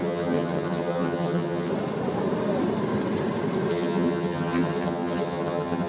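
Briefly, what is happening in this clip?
Busy street ambience: a steady low rumble with people's voices mixed in.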